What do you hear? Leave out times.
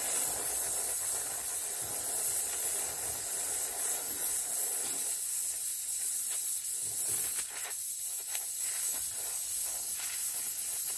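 Gas welding torch flame hissing steadily on a clamped sheet-metal joint.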